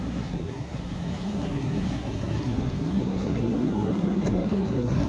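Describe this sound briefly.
Motorboat engine running steadily at an even pitch while the boat is under way on open water.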